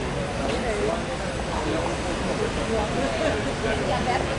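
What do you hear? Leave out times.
Indistinct talk from people near the camera over steady city street noise.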